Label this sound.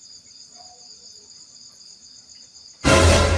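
sound effect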